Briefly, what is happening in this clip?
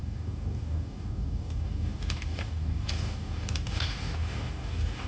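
Steady low rumble of room tone.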